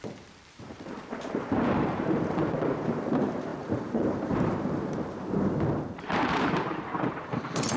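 Rolling thunder with a rain-like hiss, starting suddenly out of silence and swelling in several surges. Near the end a wavering high-pitched tone rises over it.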